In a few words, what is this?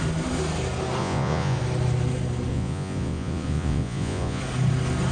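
lawn mower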